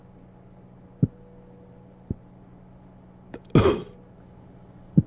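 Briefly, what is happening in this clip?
Low, short thumps like a heartbeat.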